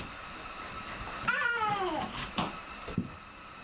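A young child's wordless vocal sound that slides downward in pitch, about one and a half seconds in, followed by a couple of light knocks of plastic wire spools being set down on a plywood floor, over a steady background hum.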